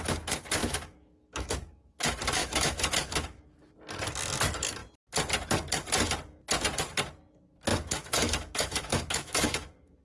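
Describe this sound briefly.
Hangul typewriter being typed on.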